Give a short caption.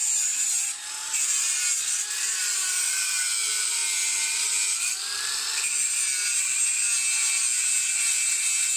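Handheld electric angle grinder grinding into a steel tube frame: a steady high whine over a harsh grinding hiss, the pitch dipping again and again as the disc bites and picking back up as it eases off.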